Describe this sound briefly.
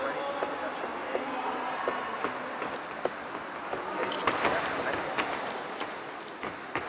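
Boxing gloves landing punches, a string of sharp slaps and thuds, under shouting from the corners and spectators.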